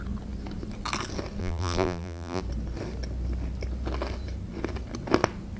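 A person biting into a pan-fried pelmeni dumpling and chewing it: a sharp bite at the start, then a handful of light crunches from the fried crust. The crunch is slight.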